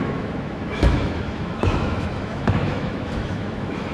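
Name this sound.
footsteps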